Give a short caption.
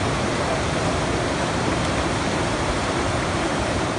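Fast mountain river rushing over boulders.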